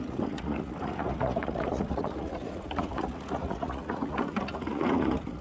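Bicycle riding over a wooden plank boardwalk: a dense run of small knocks and rattles as the wheels cross the deck boards, over a low wind rumble on the microphone.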